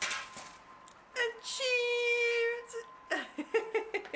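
A woman's high drawn-out vocal exclamation, held steady for about a second and a half, followed by bursts of giggling, after a short handling noise from the pan and parchment at the start.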